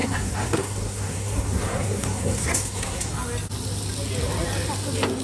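Pork belly, beef and vegetables sizzling on a tabletop Korean barbecue grill, a steady hiss over a low hum, with a few sharp clicks, about three in all.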